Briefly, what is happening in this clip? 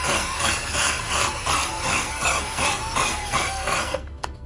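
Cordless drill spinning a small-block Chevy valve against its seat with lapping compound: a motor whine over a rhythmic gritty grinding as the valve is worked in and out.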